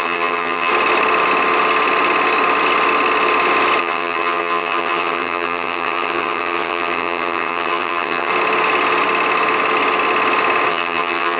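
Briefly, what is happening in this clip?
Film projector running, a steady mechanical whir with a few constant hum tones that does not change.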